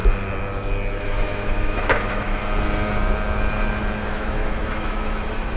recorded with the sennheiser ME-66 and computer
Binckhorstlaan, Laak, The Netherlands, 13 March 2012